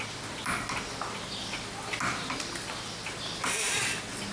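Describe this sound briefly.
Irregular sharp metallic clicks and taps as a brass trumpet slide is worked by hand to take out its dents.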